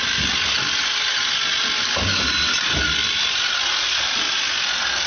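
FRC competition robot's electric drive motors and gearboxes whirring as it manoeuvres, with a few low thuds and one sharp click a bit under three seconds in.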